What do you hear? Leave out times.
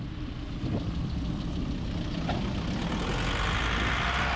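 Steady wind noise buffeting a GoPro's microphone in motion.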